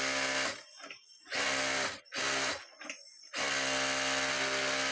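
Singer 9900 industrial sewing machine stitching through fabric at its full speed setting, a steady machine hum. It stops under a second in, makes two short runs, then runs steadily again from about two-thirds of the way through.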